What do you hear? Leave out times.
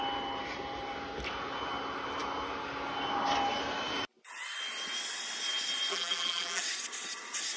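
Vacuum cleaner running with a steady whine as its hose works over a car interior, from the floor carpet to the leather rear seats.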